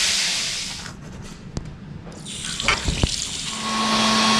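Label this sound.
running water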